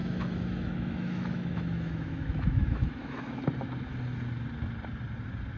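2024 Toyota Tacoma crawling slowly over rock, its engine running steadily at low revs, with a few sharp cracks from the tyres on rock about two and a half seconds in. Wind buffets the microphone.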